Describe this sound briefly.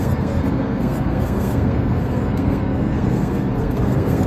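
Steady low background rumble, unchanging throughout.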